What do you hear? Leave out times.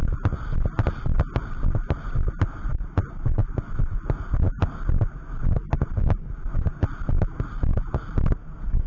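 Heavy wind rumble buffeting a helmet camera's microphone as a Thoroughbred horse is ridden fast over a grass track, with irregular thuds of hoofbeats through it.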